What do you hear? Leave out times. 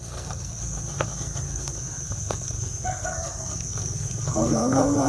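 A steady high insect buzz from crickets over a low rumble, with faint crinkling ticks of a plastic pouch as its contents are tipped out.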